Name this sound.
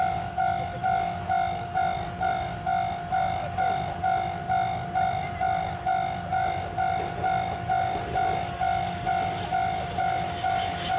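level crossing bell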